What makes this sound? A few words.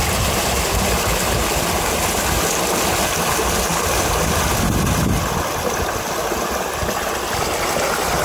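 stream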